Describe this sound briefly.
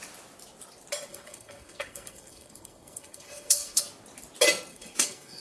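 A metal camping pot handled with a pot gripper, its lid and handle clinking, and hot water poured from it into a stainless steel mug.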